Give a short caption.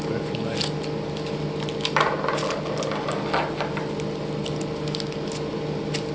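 A trading-card pack's plastic wrapper crinkling and rustling in short, scattered crackles as it is worked open by hand, over a steady low hum.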